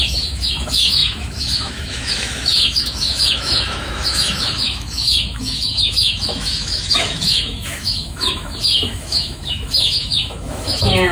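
Small birds chirping: short, high chirps repeating several times a second throughout. A brief, louder pitched call comes near the end.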